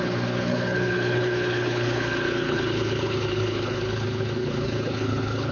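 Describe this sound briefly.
BMW 135i's turbocharged inline-six, converted to a large single turbo, running steadily on its first start after the build.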